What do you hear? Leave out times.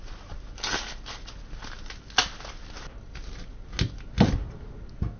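Chef's knife cutting slab bacon on a cutting board.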